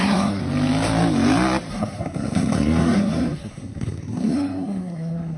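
Tube-frame off-road buggy's engine revving hard under load on a steep dirt hill climb, its pitch rising and falling again and again as the driver works the throttle.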